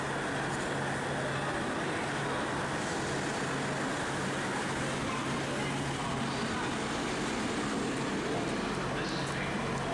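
Class 150 Sprinter diesel multiple unit pulling into the platform, its underfloor diesel engines running with a steady low hum under a broad rumble.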